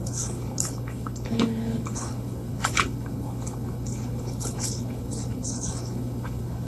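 Black plastic spatula stirring bihon noodles and vegetables through broth in a pot: soft wet squelching, with a few sharp clicks of the utensil against the pot, over a steady low hum.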